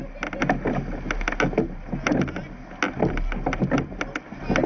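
Surf boat under oars: many sharp clicks and knocks of the oars working in their rowlocks, over a steady low rumble of water and wind.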